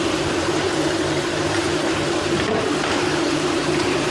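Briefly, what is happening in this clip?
Water running and splashing in a Turkish bath as an attendant pours bowlfuls over a seated bather, a steady rush with a low hum underneath.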